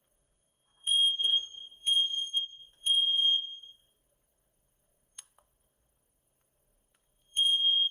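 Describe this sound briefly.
X-Sense wireless smoke alarm sounding its test alarm: loud, high beeps in three groups of three with pauses between, the temporal-three fire evacuation pattern.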